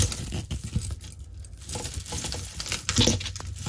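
Costume jewelry being handled and sorted by hand: metal chains and beads clinking and jingling in irregular light clicks, with a short lull partway through.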